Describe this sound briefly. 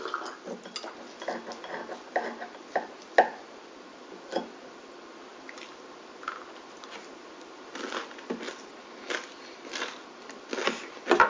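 Table knife and fork cutting through an open sandwich on thick whole-wheat bread on a ceramic plate: scraping of the blade through the bread and scattered clinks of metal on the plate.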